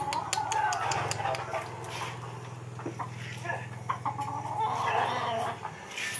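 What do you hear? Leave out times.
An askal (Philippine mixed-breed) dog growling and whining as it tussles with a rooster.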